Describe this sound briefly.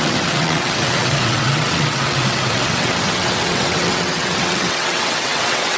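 Aquarama Stargate S7 rollover car wash spraying the car with high-pressure water jets: a steady rushing hiss of spray, with a low hum from the machine underneath.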